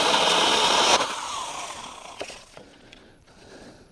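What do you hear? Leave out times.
Stihl GTA 26 battery pruning saw cutting through thin dry elm sticks in short runs.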